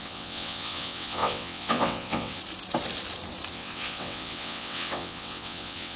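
Spaghetti, cabbage and chicken sizzling in oil in a non-stick pan over high heat while a wooden spatula stirs and tosses them. A few brief clatters of the spatula against the pan come about one and a half to two and a half seconds in.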